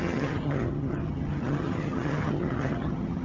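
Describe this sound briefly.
Yamaha YZ250F's 250 cc four-stroke single-cylinder engine heard on board while being ridden hard around a motocross track, the pitch climbing and dropping again and again as the throttle is opened and closed and the gears change.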